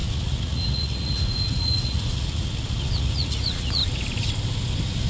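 A small bird whistling over the low steady rumble of a vehicle. First comes one long high note, then about four short falling notes and a brief rapid trill.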